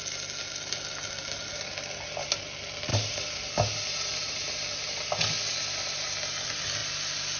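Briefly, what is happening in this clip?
Hot oil sizzling in a saucepan as sliced onion and grated carrot are tipped in to fry.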